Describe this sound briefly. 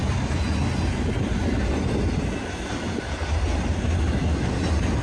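Fast BNSF intermodal train of trailers on flatcars rolling past close by, with a steady heavy rumble of wheels on rail.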